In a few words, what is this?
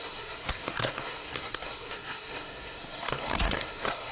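radio static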